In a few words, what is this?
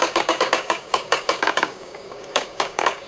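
press mechanism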